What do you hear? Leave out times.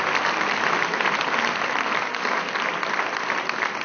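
Audience applauding in a concert hall.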